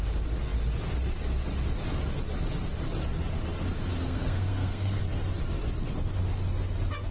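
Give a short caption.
Bus engine and road noise heard from inside the driver's cabin while the bus is under way, a loud steady drone under a rushing hiss.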